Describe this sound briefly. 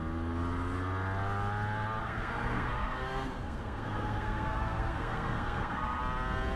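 Honda NSR250R two-stroke V-twin accelerating hard through the gears.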